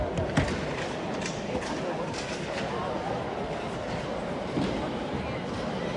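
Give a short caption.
Ice hockey play heard from rinkside.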